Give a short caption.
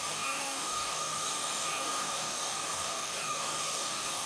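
Swiss-type CNC lathe running steadily while turning a brass fitting.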